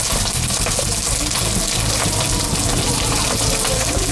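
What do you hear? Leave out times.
Boiled potatoes being mashed with a steel tumbler in a steel bowl: a steady wet squashing and scraping, with many small clicks of metal against metal.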